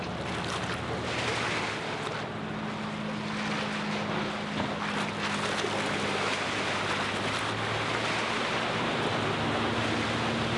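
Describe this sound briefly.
A MerCruiser 5.0 MPI V8 stern-drive engine running at speed on the Larson Cabrio 240 sports cruiser, over the rush of its hull and wake on the water.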